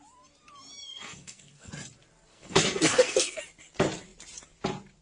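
A cat meowing several times, with short calls whose loudest come about two and a half seconds in.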